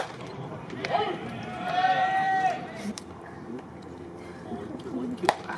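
A pitched baseball popping into the catcher's leather mitt, one sharp crack just after the start. A long shouted call follows a couple of seconds later, and another sharp crack comes near the end.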